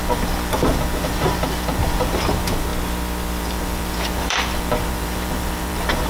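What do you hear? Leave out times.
A few sharp knocks on a workbench.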